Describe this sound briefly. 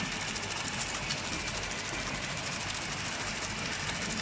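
Screw-press manure dewatering machine and its slurry pump running steadily, a continuous mechanical drone with a few faint clicks.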